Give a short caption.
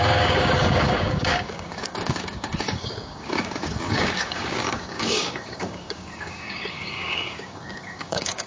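Motorcycle engine idling steadily.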